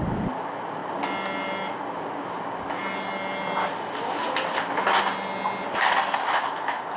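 Two short mechanical buzzes in the first half, then paper rustling and light handling noises as glossy brochure pages are leafed through on a desk, over quiet room tone.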